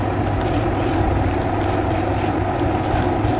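A steady low hum and hiss, with faint soft squishes of a hand mixing chopped onion, tomato and mashed roasted eggplant in a bowl.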